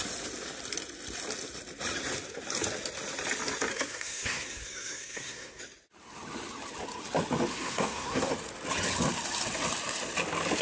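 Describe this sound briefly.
Dry leaf litter crackling and rustling under the tyres of an RGT Rock Hammer RC rock crawler as it drives over the forest floor, with many small crunches and clicks.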